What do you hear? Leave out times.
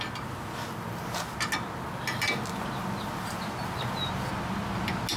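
Sparse, irregular metal clicks and taps as a hand tool works a new TeraFlex shock into its lower mount bracket on a Jeep Wrangler JK. The shock is a stubborn fit in a bracket that was not widened first.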